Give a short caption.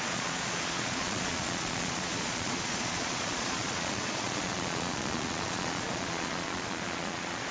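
Small lake waves washing through floating slush and ice chunks at the shoreline, a steady wash with wind on the microphone.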